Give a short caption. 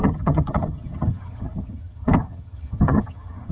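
Water slapping and splashing against a kayak's hull in irregular bursts as it is paddled through small waves, over a steady low rumble.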